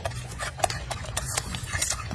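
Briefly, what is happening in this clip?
Golden snub-nosed monkey chewing food close up.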